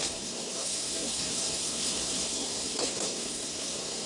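Veal and shrimp sizzling in a hot frying pan: a steady hiss, with a few sharp clicks at the start and again about three seconds in.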